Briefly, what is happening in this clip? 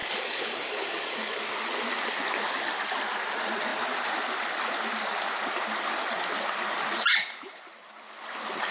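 Shallow, fast-flowing stream rushing steadily over stones, with dogs splashing through the water.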